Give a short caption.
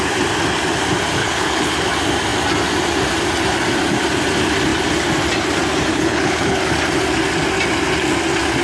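Rebel Crusher mobile jaw crusher running steadily while it crushes concrete blocks: a continuous machine din with dense rattling as crushed concrete pours off the discharge conveyor.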